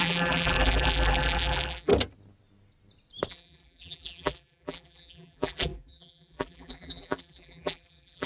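A police jeep drives in and stops: a loud rush of engine and tyre noise that cuts off about two seconds in. Then birds chirp over a quiet background, with scattered sharp clicks.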